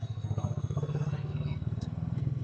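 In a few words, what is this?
motorcycle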